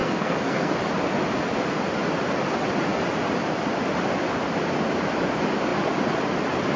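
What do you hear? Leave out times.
Rushing water of a rocky mountain stream and waterfall: a steady, even rush of white water pouring over boulders, unchanging throughout.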